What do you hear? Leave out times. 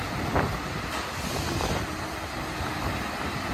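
Steady city street noise: a low rumble of traffic with some wind on the microphone.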